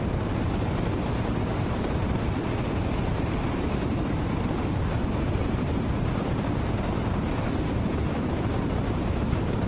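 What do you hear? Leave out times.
Steady wind rush over an action camera's microphone on a motorcycle at road speed, with engine and road noise mixed in underneath.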